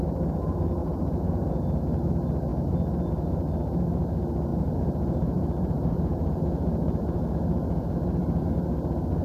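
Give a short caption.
MBTA commuter rail coaches rolling past on the adjacent track, giving a steady low rumble from wheels and running gear with a faint drone underneath.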